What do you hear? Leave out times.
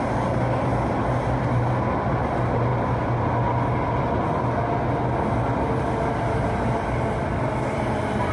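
Singapore MRT Circle Line train running through a tunnel, heard from inside the car.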